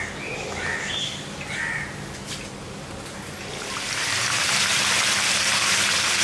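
A crow caws about five times in quick succession. Then, about four seconds in, the crackling sizzle of tapioca sticks deep-frying in hot oil comes in, steady and louder, and holds.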